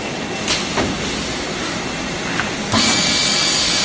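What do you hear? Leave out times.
Five-sided CNC panel drilling machine running with a steady noise, with scattered sharp clicks and knocks from the panel and machine parts.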